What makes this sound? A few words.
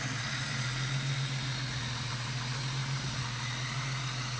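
car engine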